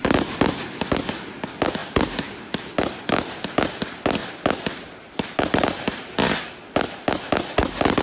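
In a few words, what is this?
fireworks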